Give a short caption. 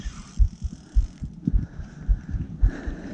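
Daiwa Ninja LT2500 spinning reel being wound against a heavy fish, with an irregular run of low knocks from handling the rod and reel.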